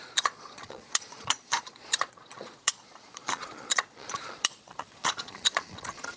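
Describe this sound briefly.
Hi-Lift jack being worked up its steel bar by the handle.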